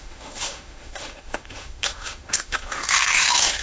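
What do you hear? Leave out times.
Close-up eating sounds.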